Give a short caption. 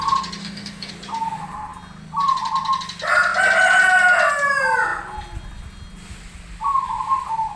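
Caged zebra doves (perkutut) cooing in short repeated phrases, calling back and forth.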